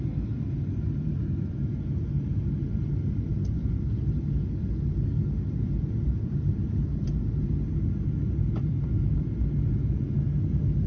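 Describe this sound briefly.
Airliner cabin noise at low altitude: a steady low rumble of the engines and air rushing past the fuselage, heard from a window seat.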